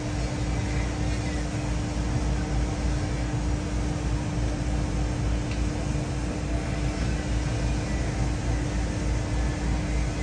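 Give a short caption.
A steady machine drone: a constant hum over an even, fan-like rushing noise, unchanging throughout.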